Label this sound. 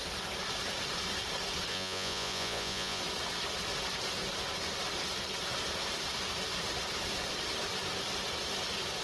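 waterfall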